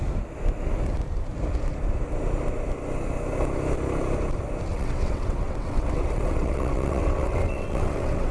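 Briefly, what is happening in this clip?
Steady motorcycle riding noise from a bike-mounted camera: engine and road rumble with wind on the microphone, in traffic among trucks.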